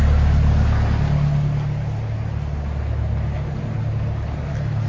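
Canal tour boat's engine running steadily, a low hum heard from inside the glass-roofed cabin, with a rushing hiss over it; it gets a little quieter about two seconds in.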